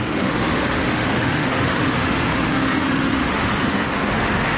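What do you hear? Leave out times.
Heavy diesel trucks passing one after another: engines running under load over steady road and tyre noise.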